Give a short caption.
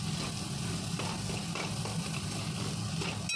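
Chopped onion, garlic and capsicum sizzling in butter in an aluminium kadai while a metal spatula stirs them, scraping the pan with occasional clicks. A steady low hum runs underneath.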